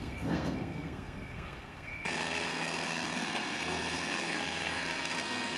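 Three high reversing-alarm beeps over rough rumbling noise, which cuts off abruptly about two seconds in to a heavy diesel engine running steadily.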